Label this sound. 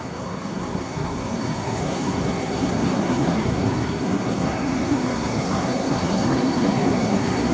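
train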